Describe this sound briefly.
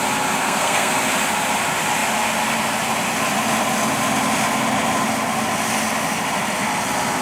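New Holland CSX7070 combine harvester running steadily under load while cutting wheat: a continuous engine drone mixed with the hum of the working machine.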